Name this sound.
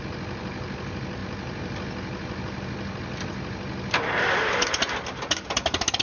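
engine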